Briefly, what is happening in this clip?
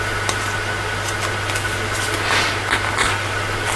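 Small metallic handling clicks of clip pliers and galvanised wire mesh clips.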